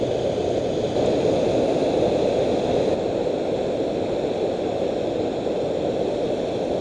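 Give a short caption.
Water pouring over a low-head dam spillway: a steady, even rush of falling water.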